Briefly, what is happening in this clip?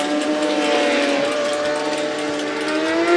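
Supersport racing motorcycle engines running at high revs, the pitch rising and falling as the riders work through the gears in the corners.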